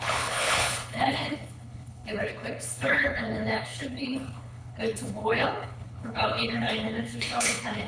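Mostly voices talking, with a steady low hum underneath and a short hissing rush of noise about half a second in.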